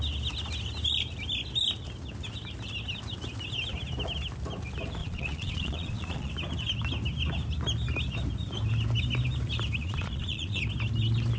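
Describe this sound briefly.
A brood of baby chicken chicks peeping continuously, many short high cheeps overlapping.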